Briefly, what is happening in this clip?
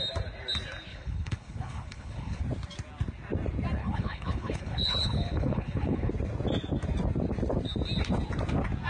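Wind buffeting the microphone with a gusty low rumble, over the hits and players' calls of an outdoor beach volleyball rally. A few short high-pitched tones sound now and then.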